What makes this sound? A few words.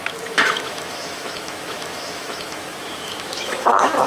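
stone grinder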